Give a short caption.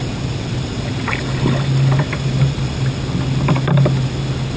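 Kayak paddling on calm water.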